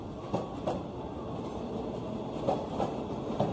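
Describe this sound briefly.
Electric commuter train running past, its wheels clicking over rail joints as the rumble grows louder.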